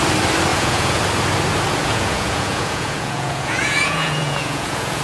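Steady hiss of heavy rain and water on a flooded street, with a brief high-pitched voice call about three and a half seconds in.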